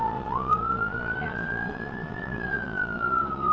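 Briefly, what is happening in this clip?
Ambulance siren wailing, heard from inside the ambulance: a long slow fall in pitch, a quick jump back up.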